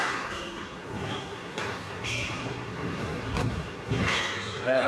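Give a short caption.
Squash rally.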